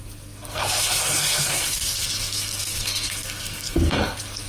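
Flour-dusted meatballs sizzling in hot oil in a non-stick frying pan; the sizzle starts about a second in. A knock near the end as a spatula turns them in the pan.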